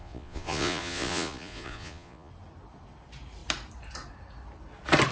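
A paper flour bag rustling, then a few light clicks and one sharp knock, the loudest, as a metal spoon and a plate are handled.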